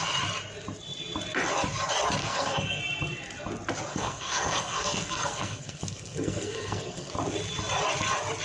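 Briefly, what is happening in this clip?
Milk, sugar and ghee simmering in a kadhai on a gas flame while the sugar melts: faint, steady bubbling with scattered small ticks and pops.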